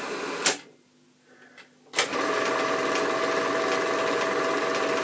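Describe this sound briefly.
Chinon Sound 8000 Super 8 projector's motor and film mechanism running steadily.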